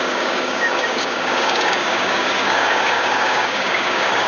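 MAZ snowplow truck under way: a steady, loud mix of engine and road noise with mechanical rattling.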